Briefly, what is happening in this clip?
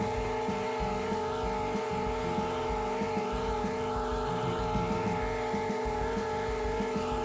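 Commercial lawn mower's engine running steadily as the mower cuts grass, heard close up from a camera mounted just above the engine. It is a loud, even drone with no change in pitch.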